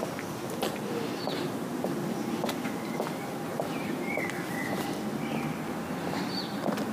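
Footsteps on a pavement at walking pace, faint against a quiet outdoor background, with a few brief bird chirps now and then.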